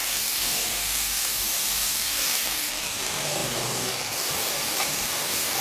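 Steady, loud hiss at an air-spring vulcanizing press as a worker works a long tool into the mould, turning sharper and higher for about a second and a half past the middle.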